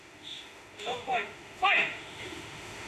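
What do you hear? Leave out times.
Children shouting and yelling.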